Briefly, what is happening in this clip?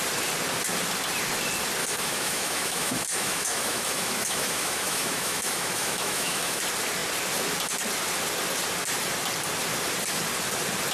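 Steady rain falling, a soft even hiss.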